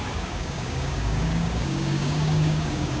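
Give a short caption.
Inner-city traffic.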